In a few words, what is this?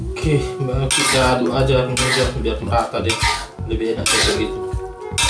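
wok stirring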